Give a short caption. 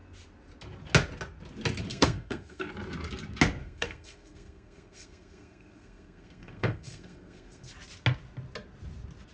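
Kitchen cabinet doors being swung open and shut.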